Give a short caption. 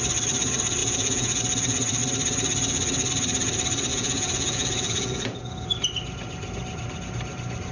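Lathe running at about 500 RPM with a 5/8-inch brad point bit in the headstock drill chuck boring into a wood blank, a steady high whine over a hum.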